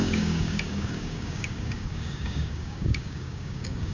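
Scattered light metallic clicks of a socket wrench working a tight bolt on a motorcycle's rear brake master cylinder as it is loosened, with one louder knock about three seconds in.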